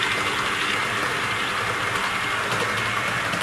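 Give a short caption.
HO-scale model tank cars rolling along metal track.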